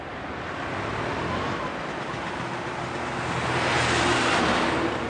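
Road traffic: a vehicle engine running under a rush of road noise that swells to a peak about four seconds in and then fades, as a vehicle passes close by.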